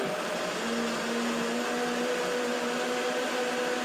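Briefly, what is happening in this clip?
Moulinex countertop blender switched on and running steadily, its blade chopping apple and pear pieces in water into juice.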